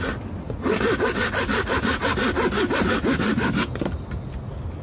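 Flora Guard folding pruning saw cutting through a green branch laid across a stump, in quick, even push-pull strokes. The sawing runs for about three seconds and stops about four seconds in.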